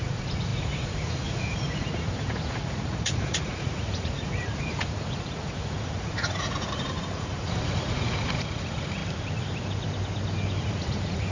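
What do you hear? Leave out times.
Wild turkeys calling in a field.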